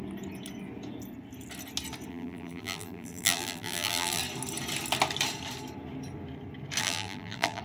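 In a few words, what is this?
bird toy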